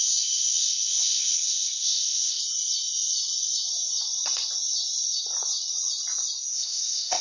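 Hand pruning shears snipping through hydrangea leaf stems: two sharp snips, one about halfway through and one near the end, with faint leaf rustling between them. A steady high-pitched insect chorus runs underneath.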